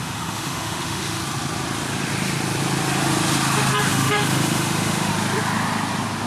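A motor vehicle passing by: its low engine and road noise swell and then fade, with two short horn toots about halfway through.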